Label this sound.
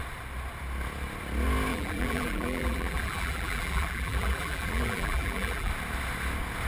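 dirt bike engine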